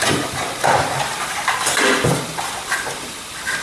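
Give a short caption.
Rustling and handling of a shielding-mesh net as it is pulled over a wireless router, with irregular sharp brushing noises.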